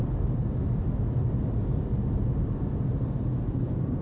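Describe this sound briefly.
Steady low rumble of a moving vehicle's road noise, heard from inside the vehicle.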